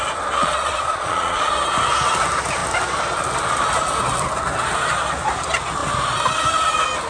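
A large flock of chickens clucking and chattering together, a steady dense din of many birds at once.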